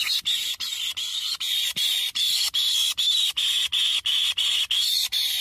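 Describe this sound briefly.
White-throated kingfisher nestlings begging for food: a continuous, high-pitched squealing chorus made of rapidly repeated notes.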